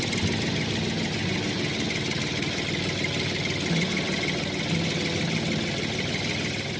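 Tractor engine running steadily, dying away briefly near the end.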